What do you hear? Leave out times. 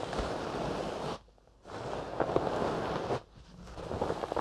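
Fluffy stuffed toy brushed against the ears of a binaural microphone.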